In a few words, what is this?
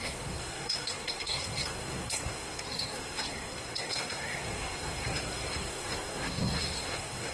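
hoist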